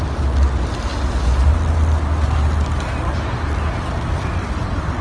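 Low, fluctuating wind rumble on the microphone over faint open-air background noise, with no distinct event.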